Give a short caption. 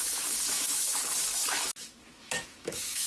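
Kitchen tap running into a stainless steel bowl in a steel sink while mushrooms and red pepper are rinsed by hand, with splashing and clatters.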